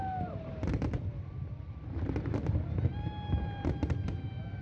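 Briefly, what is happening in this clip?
Aerial fireworks shells bursting in quick succession over a continuous low rumble, with people's voices calling out now and then above the bangs.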